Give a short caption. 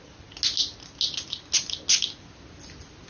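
Perfume sprayed from a small refillable travel atomizer onto a palm.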